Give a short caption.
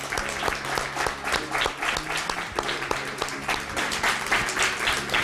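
A small group of people applauding, each hand clap distinct.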